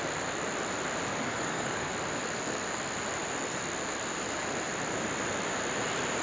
Cape Tribulation, QLD, Australia - dusk on myall beach
sound from my film "Dusk To Evening On Myall Beach".
microphone was placed on the sand facing the forest which gives an odd sound to the recording.
recorded with an AT BP4025 into an Olympus LS-100.
Cape Tribulation QLD, Australia, 1 January 2014